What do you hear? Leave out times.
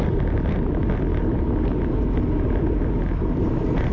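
Steady wind noise rushing over the camera microphone of a bicycle moving at race speed, heavy and low, with patches of higher hiss coming and going.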